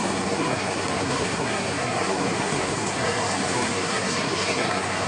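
Case IH 1455 XL tractor's six-cylinder diesel engine running steadily under load, pulling a four-furrow Kuhn slatted-mouldboard plough through the soil.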